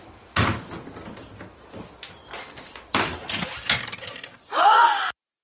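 Wooden cabinet doors and drawers knocking and banging as someone rummages through a sideboard. This is followed, about four and a half seconds in, by a woman's short, loud startled cry that cuts off suddenly.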